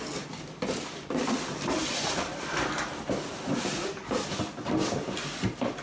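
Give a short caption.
Dog nosing into a small cardboard box and shoving it across a tile floor: cardboard rustling and scraping, with scattered knocks as the box hits the floor.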